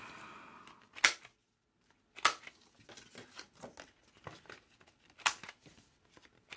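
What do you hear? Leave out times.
Handheld corner rounder punch snapping through cardstock corners.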